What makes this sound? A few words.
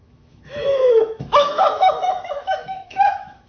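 laughter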